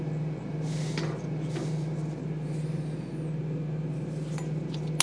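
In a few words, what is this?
drill press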